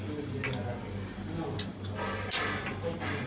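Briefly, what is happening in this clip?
A person eating and handling food over a cardboard takeaway box: a few faint, scattered clicks and taps.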